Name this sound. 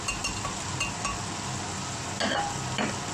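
hand blender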